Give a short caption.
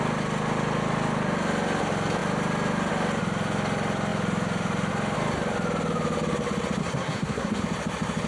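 Husqvarna riding lawn mower engine starting from cold on full choke.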